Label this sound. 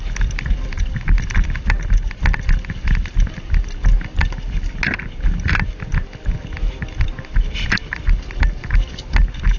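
footsteps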